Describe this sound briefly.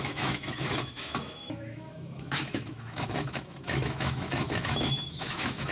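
White radish (mooli) being grated on a stainless steel hand grater.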